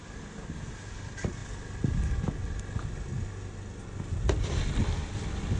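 Wind rumbling on the microphone, with a few sharp scrapes and knocks of a snow shovel on the driveway, more of them in the second half.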